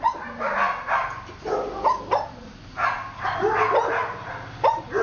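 Kennel dogs barking and yipping repeatedly in short, irregular calls, excited as they wait for their evening food.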